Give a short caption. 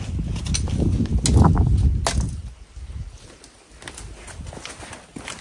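A hiker's footsteps on a rocky trail, with the metal tips of trekking poles striking stone in a few sharp clicks.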